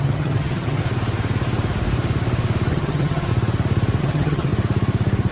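A small engine running with a fast, even beat, growing louder toward the end.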